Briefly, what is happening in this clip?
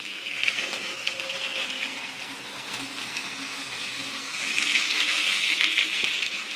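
Lego 7939 cargo train running on plastic track: the whirring and rattling of its train motor and wheels swells each time it passes close by, several times over.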